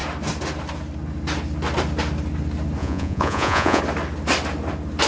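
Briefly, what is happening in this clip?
Metal freezer trays and frozen skipjack tuna clattering and knocking as the fish are tipped down hatches into the fish hold, with many sharp knocks at irregular intervals. A steady low machinery hum runs underneath.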